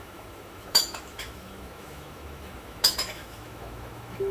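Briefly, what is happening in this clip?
Clear plastic pet tank and its black vented plastic lid being handled and fitted together: irregular plastic clicks, taps and knocks with short bursts of rustling and scraping.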